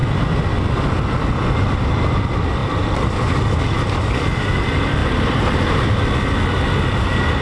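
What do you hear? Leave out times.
Motorcycle being ridden at a steady pace, its engine running under a steady rush of wind and road noise.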